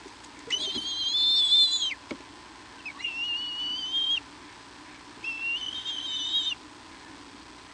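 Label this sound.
bald eagle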